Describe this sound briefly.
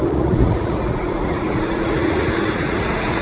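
Airbus AS355F2 Ecureuil 2 helicopter sitting on the ground with its rotors turning slowly: a steady high turbine whine from its twin Allison C20F engines and the swish of the blades, with gusts of wind on the microphone.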